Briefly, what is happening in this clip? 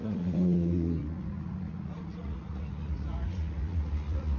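Car engine running on the street.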